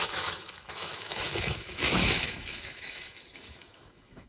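Clear plastic poly bag crinkling as it is handled and a hoodie is taken out of it, with one loud crumple about two seconds in, dying down after about three seconds.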